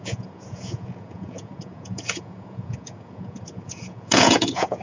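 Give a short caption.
A small cardboard box being handled and opened by hand: scattered short scrapes, taps and rustles.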